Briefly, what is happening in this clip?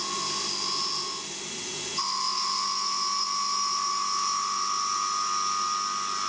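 CNC lathe spindle running while a carbide insert turns a Victorian ash timber dowel.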